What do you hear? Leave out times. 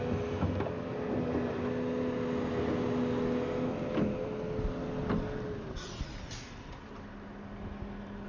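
Diesel engine of a tracked excavator running under load as it pushes a stuck low-loader trailer across wet ground.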